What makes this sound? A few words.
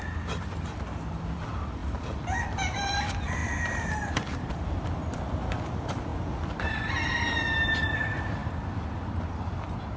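rooster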